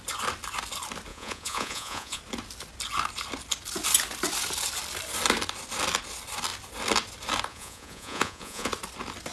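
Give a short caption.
Soft white frost ice crunched and chewed close to the microphone: a dense run of crackling bites, with the crunch of ice handled in a plastic-gloved hand.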